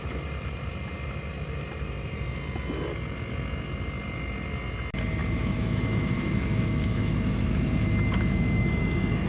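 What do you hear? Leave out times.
Radio-controlled scale Volvo EC480L hydraulic excavator working: the steady whine of its electric hydraulic pump over a low hum.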